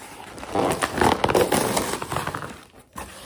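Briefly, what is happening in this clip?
Crumpled packing paper being pulled out of a box and handled, crinkling and rustling in repeated bursts, with a few knocks.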